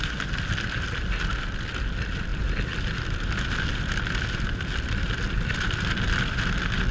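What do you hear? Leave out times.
Steady noise of a car driving in rain, heard from inside the cabin: rain on the windscreen and tyres hissing on the wet road over a low rumble.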